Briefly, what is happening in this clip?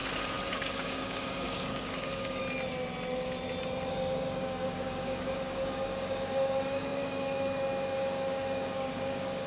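JCB backhoe loader running steadily at work, with a steady engine hum and whine.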